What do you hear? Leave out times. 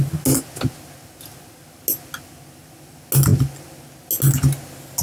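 Typing on a computer keyboard: bursts of quick keystrokes.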